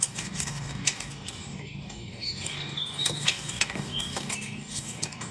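Steel screwdriver clicking and scraping against the drive chain and swingarm of a Royal Enfield Classic 350 while prising out the broken rubber chain pad: a run of light, irregular metallic clicks over a steady low hum.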